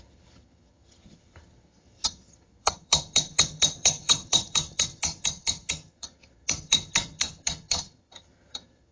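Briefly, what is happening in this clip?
Steel hammer tapping lightly on metal, driving a rocker-arm pin into the cylinder head of a 250 cc Bashan/Jianshe ATV engine.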